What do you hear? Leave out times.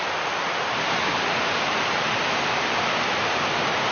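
Steady forest background: an even hiss with a faint high-pitched whine held steady above it.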